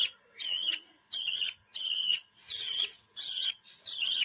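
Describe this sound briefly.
Young parrot chirping in a steady rhythm.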